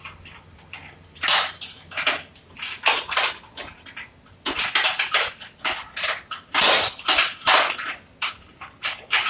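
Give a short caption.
Metal garage door hardware being handled.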